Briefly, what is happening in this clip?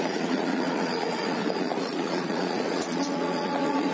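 Vande Bharat Express electric multiple unit train set running past at close range: a loud, steady rush of its coaches' wheels on the rails.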